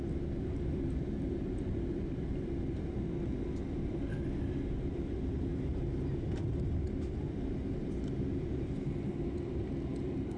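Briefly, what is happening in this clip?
Steady low rumble inside a jet airliner's cabin, its engines running at low power as it moves along the taxiway.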